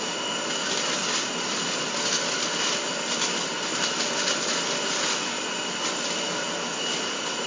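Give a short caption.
Electric fan running at a steady speed: a loud rush of air over a steady whine, with fast crackling flutter from plastic flapping in the airflow.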